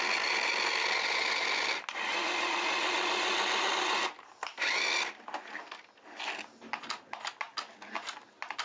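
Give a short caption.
A 1:16-scale RC toy car's small electric drive motor whirring.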